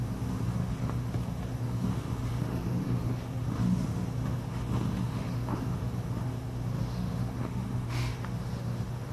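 Domestic cat purring in a steady, continuous low rumble: a mother cat nursing her week-old kittens.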